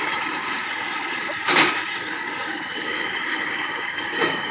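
Engine-driven truck-mounted cassava conveyor loader running steadily, with a loud thump about one and a half seconds in and a smaller one near the end.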